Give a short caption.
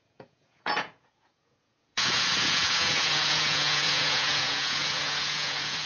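A few scattered clicks and clanks as a C-clamp is worked to hold a steel motorcycle sprocket against a wooden bench.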